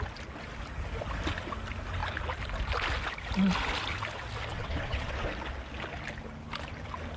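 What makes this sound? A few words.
water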